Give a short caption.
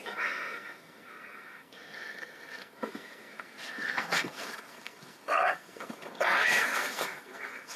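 A man's breathing and short huffs as he bends down.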